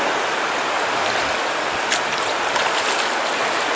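Shallow river flowing steadily, an even rush of water.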